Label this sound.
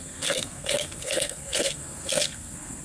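footsteps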